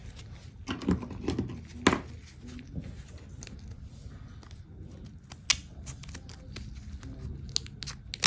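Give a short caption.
Scissors snipping and tearing the plastic blister pack of a new coin-cell battery, with crinkling plastic and scattered sharp clicks.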